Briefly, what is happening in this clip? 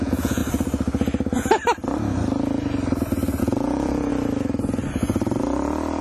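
Suzuki DR-Z400E dirt bike's single-cylinder four-stroke engine running while being ridden, its revs rising and falling with the throttle.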